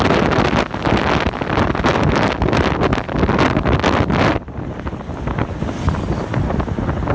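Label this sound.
wind noise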